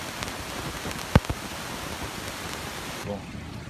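Steady hiss of rain falling, with one sharp knock about a third of the way in. The hiss cuts off suddenly near the end.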